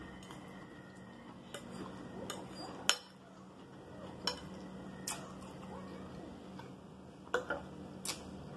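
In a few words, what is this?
fork on bowl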